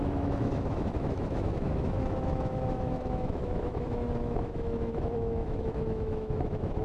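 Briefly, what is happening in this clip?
Suzuki GSX-R 750's inline-four engine running at highway speed, heard from the saddle under heavy wind rush on the microphone.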